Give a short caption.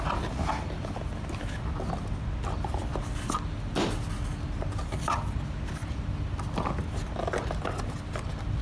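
Handling noise from unboxing a GoPro Hero 7 Silver: scattered clicks, taps and rubbing as the cardboard box and the camera's plastic holder are slid apart and opened.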